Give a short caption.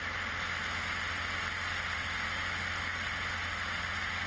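Propeller aircraft engine running steadily in flight, with a deep hum under a broad rush of wind and propeller noise. The sound holds unchanged throughout.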